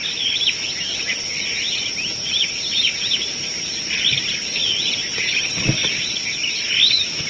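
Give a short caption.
Outdoor bush chorus: many birds chirping continuously over a steady, high-pitched insect drone.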